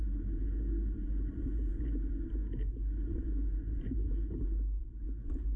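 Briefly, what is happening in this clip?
Mountain bike riding over a rough heather singletrack, picked up through a handlebar-mounted GoPro: a steady, loud low rumble of frame vibration and tyre noise, with scattered knocks and rattles from the bumps.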